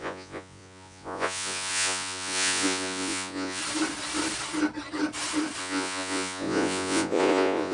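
Hot steel cleaver blade quenched in a trough of water: a loud, steady sizzling hiss sets in about a second in, with a low bubbling pulse about three times a second beneath it and a brief louder surge near the end.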